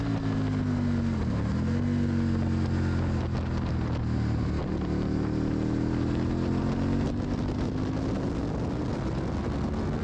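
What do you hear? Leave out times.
Honda Hornet 600's inline-four engine at race pace, its revs rising and falling through the gears and corners.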